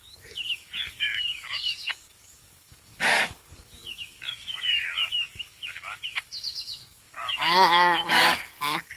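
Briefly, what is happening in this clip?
A songbird calling in short chirping phrases again and again, with a few short knocks.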